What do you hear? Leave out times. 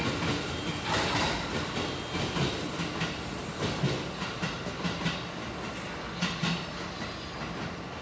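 JR 211 series 5000 electric multiple unit departing a platform.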